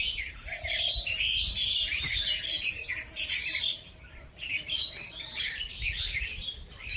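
Several birds chirping, their calls overlapping in a busy chatter, with a short lull a little past halfway.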